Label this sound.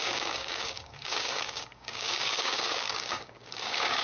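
slime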